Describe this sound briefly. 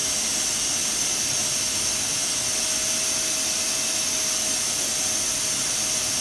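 Pressure cooker under pressure, venting steam through its weighted valve with a continuous, steady high hiss. A faint thin tone sits under the hiss at times.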